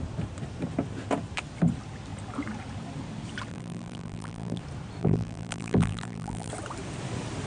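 Paddling in a plastic kayak: a series of sharp knocks and bumps from the paddle against the hull, the loudest about one and a half seconds in and a pair just after four and a half and five and a half seconds in, over a low hiss of water.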